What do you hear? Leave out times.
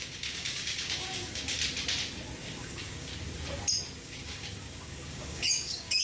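Male lovebird in breeding condition making its rapid ticking chatter.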